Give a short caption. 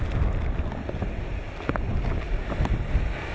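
Typhoon wind buffeting the microphone with a heavy rumble, over large storm waves breaking and surging in foam against a rocky sea cliff. The surf swells and eases in waves.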